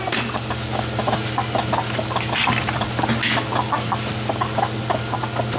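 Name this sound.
rooster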